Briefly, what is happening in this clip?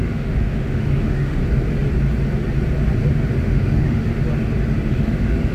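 Volvo D8K diesel engine and running gear of a Volvo B8RLEA articulated bus, heard from the rear of the passenger cabin as the bus drives: a steady, low-pitched rumble.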